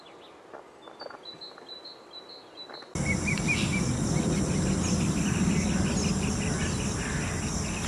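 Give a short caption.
Indian peafowl (peacock) calling: one long, loud note.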